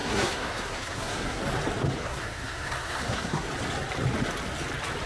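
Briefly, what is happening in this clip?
Seawater lapping and splashing against a seawall beside a small boat.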